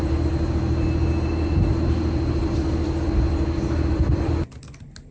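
Steady outdoor background noise, a low rumble with a constant hum, that cuts off suddenly near the end. It gives way to quiet room tone and a few light clicks.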